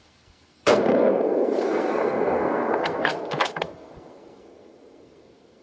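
A single hunting-rifle shot about half a second in, its report rolling on and slowly fading over the next three seconds or so. A few sharp clicks follow near the middle.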